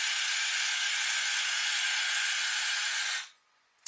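2NICE portable rechargeable water flosser running at its maximum pressure setting: its pump buzzes steadily while the water jet sprays into a glass bowl and splashes. It switches off suddenly about three and a half seconds in.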